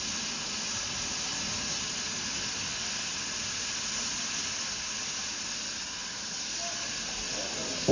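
Steam locomotive standing at a platform, hissing steam steadily. Near the end, a loud pitched sound made of several steady tones cuts in abruptly.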